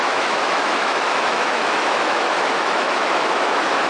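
The McKenzie River's white-water rapids rushing, a steady, even wash of water noise.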